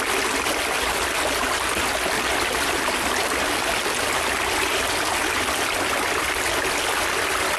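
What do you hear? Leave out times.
Waterfall and river water rushing steadily, an even splashing hiss with no breaks.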